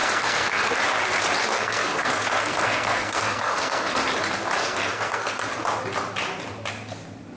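Audience applauding. The dense clapping thins to scattered claps and dies away near the end.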